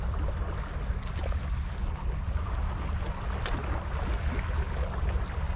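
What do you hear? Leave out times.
Steady outdoor sea ambience: a constant low rumble and hum under a hiss of water and wind.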